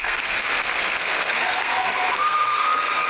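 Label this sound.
audience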